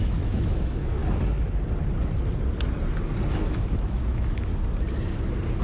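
Wind buffeting the microphone aboard a fishing boat at sea, a steady low rumble, with one sharp click about two and a half seconds in.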